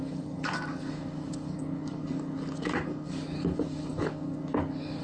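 Small speakers and wires handled on a work board: a few sharp knocks and clicks as parts are moved and set down, the loudest about two and a half seconds in and near the end, over a steady faint hum.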